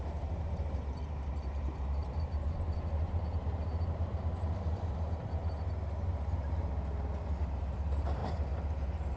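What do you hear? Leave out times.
Heavy diesel earthmoving machinery running with a steady deep rumble, with one short knock late on.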